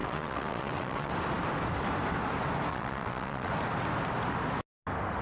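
Steady outdoor city background noise of distant road traffic, which drops out completely for a moment near the end.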